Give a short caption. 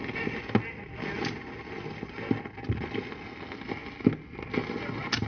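Dusty vinyl record playing on a mid-1970s Craig stereo's record changer through its speakers, sounding rough: dense crackle and pops from the dirty record surface.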